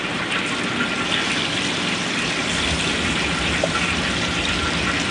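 Lobster pieces deep-frying in hot oil: a steady sizzling hiss, with a short knock right at the start.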